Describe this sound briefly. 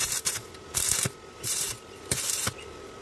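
Stick arc welding.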